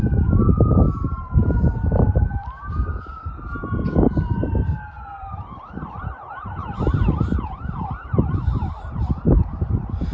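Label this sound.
siren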